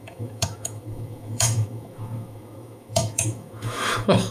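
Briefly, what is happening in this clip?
Small metal toggle switches on the front panel of a homebrew 1974 pulse generator flicked back and forth, giving a handful of sharp clicks spread through, over a faint steady low hum.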